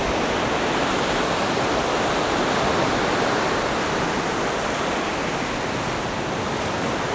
Shimen District, 新北市 - the waves
Big waves, sound of the waves
Zoom H4n+Rode NT4(soundmap 20120711-14 )